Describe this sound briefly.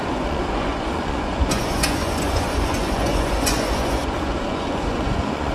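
Chef's knife slicing a red onion on a plastic cutting board.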